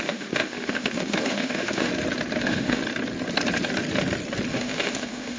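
Mountain bike riding fast down a dirt singletrack, heard close up on the bike: tyres on dirt with a continuous rattle and many small knocks over the bumps.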